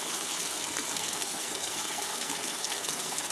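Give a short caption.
Steady trickling and splashing of water running down the rock face of a paludarium's artificial waterfall into the pool below.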